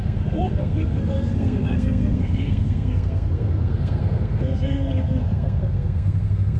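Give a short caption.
Motorcycle engines idling close by in a steady low rumble, with faint voices in the background.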